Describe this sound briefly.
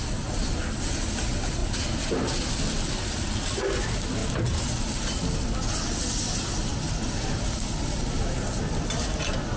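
Metal teppanyaki spatulas scraping and clinking on a steel griddle as a prawn sizzles, over a steady background din.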